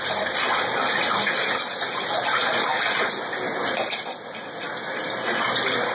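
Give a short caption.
Kitchen tap running into a stainless steel sink during hand dishwashing, its rush swelling and easing, with a few sharp clinks of cutlery and dishes.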